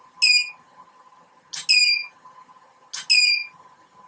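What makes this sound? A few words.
studio flash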